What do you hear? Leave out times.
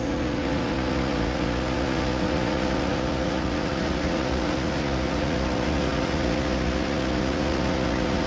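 Onboard sound of a Ducati-engined classic racing sidecar accelerating hard, its engine pitch climbing through the gears with three quick upshifts.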